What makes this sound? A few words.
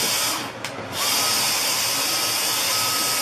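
vacuum cleaner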